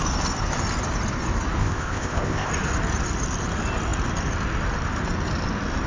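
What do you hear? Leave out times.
Street traffic noise: a steady mix of car engines and tyres at a busy road intersection, heaviest in the low rumble.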